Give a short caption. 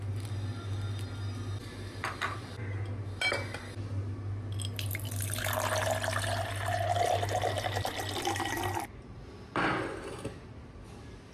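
Kitchen work over a steady low hum.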